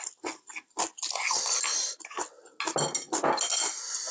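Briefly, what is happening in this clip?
Close-miked eating: chewing with occasional crunches, and spoons and chopsticks clicking against earthenware bowls in irregular short bursts.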